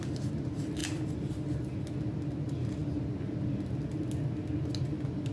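Sticker sheet being flexed and handled, giving short scattered crinkles and clicks, over a steady low hum.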